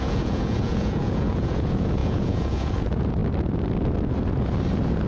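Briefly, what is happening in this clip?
Loud, steady wind buffeting on the microphone over an off-road machine's engine while riding along a trail.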